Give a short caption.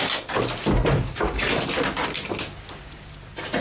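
A woman sobbing in irregular gasps and whimpers, with a few knocks.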